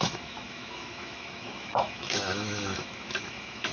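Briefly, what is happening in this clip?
A few light clicks and knocks, irregularly spaced, from kitchen handling, over a faint steady hiss.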